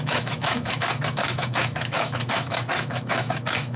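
Hand-twisted pepper mill grinding black peppercorns: a fast, even run of sharp clicks, several a second.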